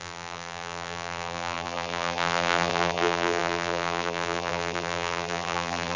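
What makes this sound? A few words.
water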